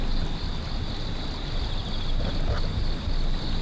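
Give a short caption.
A shallow stream flowing over a stony bed, an even rush of water.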